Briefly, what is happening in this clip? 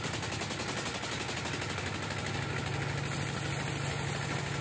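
Log bandsaw mill running steadily, a continuous low mechanical drone.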